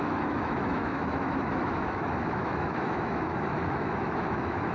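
Water rushing steadily over rocks into the pond, a small white-water cascade.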